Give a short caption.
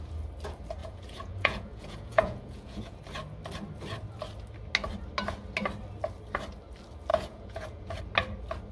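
Wooden spoon stirring shredded chicken and shredded cheese in a heavy black pot: irregular knocks and scrapes of the spoon against the pot, with a few sharper clacks, over a low steady rumble.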